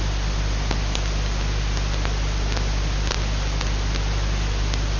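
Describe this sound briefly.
Steady static hiss with a low hum, broken by scattered sharp clicks and crackles.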